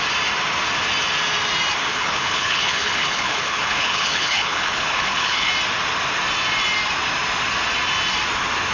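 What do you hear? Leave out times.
Die grinder fitted with a coarse Saburrtooth flame burr running at a steady high speed, its burr grinding into wood to texture feathers on a carved owl's face. It makes a continuous whine with no let-up.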